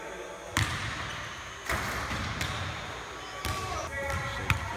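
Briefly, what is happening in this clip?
Basketball bouncing with irregular hard thuds on a hardwood gym floor and against the rim and backboard during dunk attempts.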